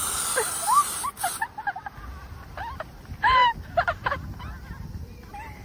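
Aerosol spray can hissing into the vent fan of a fan-cooled jacket in one long burst of about a second and a half, broken by a short gap near its end.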